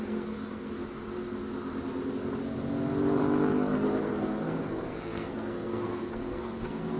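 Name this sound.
engine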